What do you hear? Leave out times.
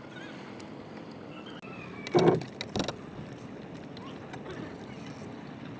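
Water lapping against a small wooden outrigger canoe.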